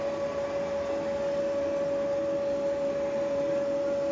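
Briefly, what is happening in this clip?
Electric motor of a knife-sharpening and polishing wheel spinning up with a rising whine.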